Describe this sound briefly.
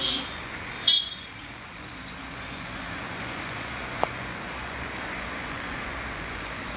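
Steady road traffic noise.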